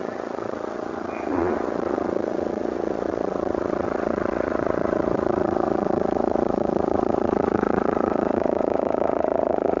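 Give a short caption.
Airbus Helicopters EC145T2 (BK117D-2) twin-turbine helicopter in flight.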